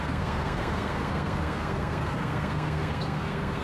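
Steady road traffic: a continuous rumble of car engines and tyres, with an engine hum that grows a little louder in the middle.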